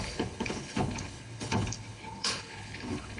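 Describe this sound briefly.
A slotted metal spatula clinks and scrapes against an aluminium kadai as chopped green capsicum is stir-fried in hot oil. There are scattered sharp knocks.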